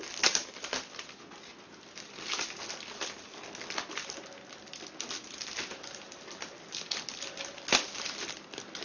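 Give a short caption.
Clear plastic shrink-wrap being peeled and torn off a DVD box set, crinkling and crackling irregularly, with a few sharper, louder crackles.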